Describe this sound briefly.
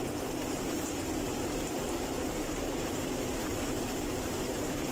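Flour-dredged eggplant slices frying in a pan of very hot oil: a steady sizzling and bubbling.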